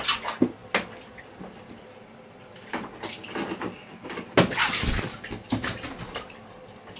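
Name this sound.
water splashing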